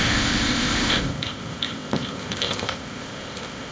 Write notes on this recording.
20 euro di benzina in una notte piovosa. ho appoggiato il mio Zoom H2N sulla pompa di benzina e poi ho fatto i 20 euro, purtroppo si sente il vento